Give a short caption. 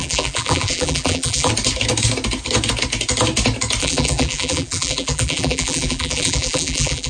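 Filco Minila-R mechanical keyboard with lubed silent red switches and PBT keycaps, typed on fast and without a break, about 95 words a minute: a quiet, dense stream of soft keystrokes.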